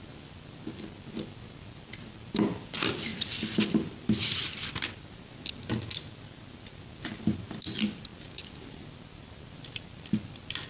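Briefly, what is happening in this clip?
Small metal parts being handled and fitted together by hand on a tabletop: irregular clicks, taps and short scrapes as an aluminium bracket, a screwdriver and a stepper motor with its shaft coupling are picked up and set against each other. A few sharper metal knocks stand out.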